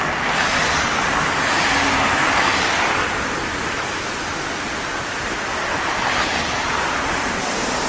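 A steady outdoor rushing noise that swells for a couple of seconds about half a second in, then settles.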